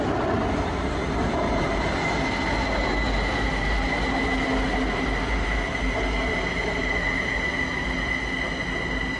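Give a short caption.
Kaohsiung MRT train pulling into an elevated station and slowing to a stop.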